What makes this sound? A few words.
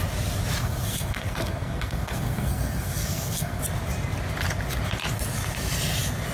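toy pieces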